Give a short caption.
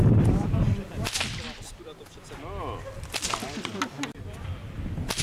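Bullwhip cracking.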